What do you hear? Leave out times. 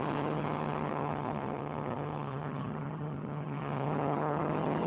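Sukhoi Su-57 fighter's twin jet engines in afterburner during an aerobatic display, a loud steady roar.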